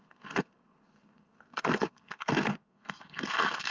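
Plastic packaging and small bags of diamond-painting drills being handled: a few short sharp crackles, then a longer crinkling rustle near the end.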